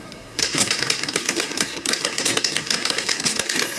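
Typewriter being typed on: rapid, irregular key strikes that begin about half a second in and run on without a pause.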